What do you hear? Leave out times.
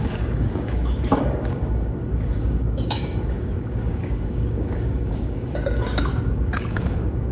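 Metal altar vessels, a chalice and ciborium, clinking as they are handled and set down during the purification of the vessels after communion.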